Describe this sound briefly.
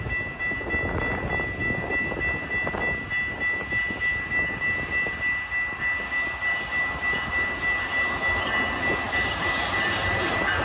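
Railroad crossing warning bell ringing steadily with a high tone while a GO Transit diesel commuter train approaches.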